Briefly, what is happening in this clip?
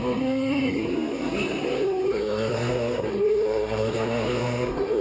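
Holden Commodore V8 Supercar's 5.0-litre V8 at racing speed, heard from inside the cockpit, with its revs falling under braking and climbing again several times as the car is driven hard through the corners of a lap.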